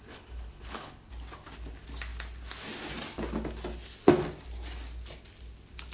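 Cardboard box and plastic wrapping being handled: scattered rustling, scraping and light knocks, with one sharp knock about halfway. Near the end a longer rustle as the black plastic bag around the amplifier is cut open with a box cutter.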